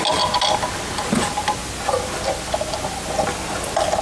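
Light clicks and faint scattered ticks of a small screw with a star washer being handled and threaded by hand into a radio's metal chassis, with a few sharper clicks in the first second.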